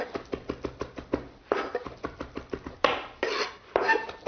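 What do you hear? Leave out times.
Chef's knife chopping fresh thyme leaves on a cutting board.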